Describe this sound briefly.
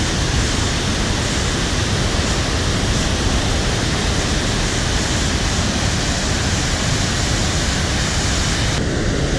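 Large waterfall in full flood, a steady, loud rush of heavy water crashing over rock, changing character abruptly a few times.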